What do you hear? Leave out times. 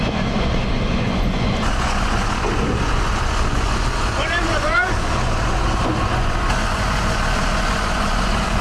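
Jet flight-line noise around F-16 fighters.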